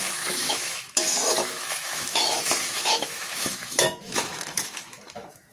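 Whole spices, mostly coriander seeds with dried red chillies and bay leaves, being stirred and scraped round a wok with a perforated steel skimmer as they dry-roast: a dry rattling scrape with ticks of metal on metal. The stirring stops a little past two-thirds of the way through, leaving only a few faint crackles from the roasting seeds.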